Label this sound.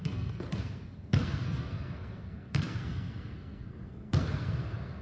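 basketball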